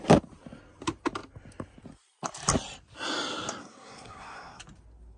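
Scattered clicks and knocks with a short rustle about three seconds in, from things being handled on a desk.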